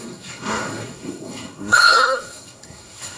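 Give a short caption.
Barbet dogs at play, with light scuffling early on.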